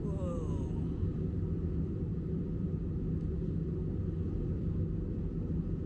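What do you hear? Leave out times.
Steady drone of a passenger jet's cabin in flight, a loud low hum with engine and airflow noise.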